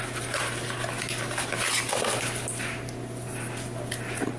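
Paperboard carton being opened by hand and a jar slid out of it: soft rustling and small scattered clicks, with one louder scrape a little over two seconds in.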